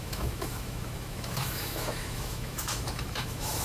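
A few sparse, irregular clicks of computer keyboard keys being pressed over a faint low hum.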